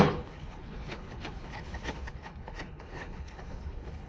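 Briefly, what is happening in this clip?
Hand tools and plastic trim being handled while taillight screws are taken out: scattered light clicks and knocks.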